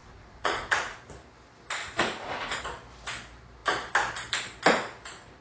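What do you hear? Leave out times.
A table tennis ball being struck with a paddle in repeated backhand topspin strokes and bouncing on hard surfaces. It makes a string of sharp clicks at an irregular pace, often in quick pairs.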